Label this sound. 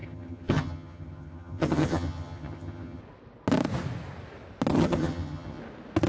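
fireworks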